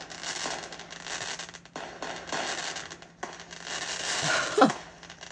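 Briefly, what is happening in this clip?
Scratchy strokes of a pen drawing on the paper of a small spiral notepad, scribbling in long runs broken by short pauses.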